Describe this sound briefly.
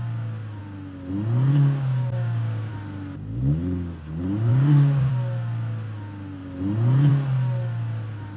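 Exhaust of a first-generation Chevrolet Cruze with a turbo-back system (downpipe, midpipe, high-flow resonator, Magnaflow muffler), revved repeatedly from idle.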